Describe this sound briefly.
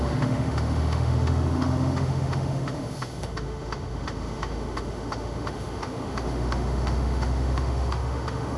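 Semi-truck's engine and road noise at highway speed, heard from inside the cab as a low steady drone that swells and eases.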